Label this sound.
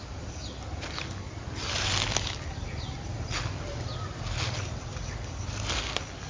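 footsteps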